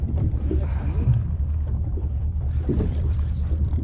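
Small fishing boat's motor running steadily at trolling speed, a low, even hum.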